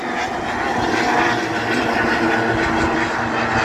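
Racing outboard motors on several small race boats running flat out, a steady engine whine.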